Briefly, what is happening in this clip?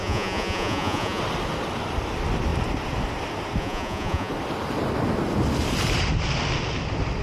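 Sea swell surging and foaming over the shoreline rocks just below, with wind buffeting the microphone.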